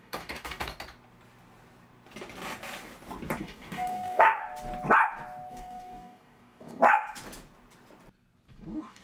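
Two-note doorbell chime, a held ding then a lower dong, with a dog barking three times over and after it.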